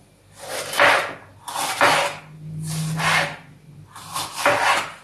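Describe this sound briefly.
Kitchen knife slicing a green bell pepper into strips on a cutting board: five crisp cuts.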